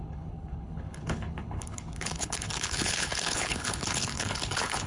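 Foil Magic: The Gathering booster pack wrapper crinkling and tearing as it is opened by hand, starting about two seconds in.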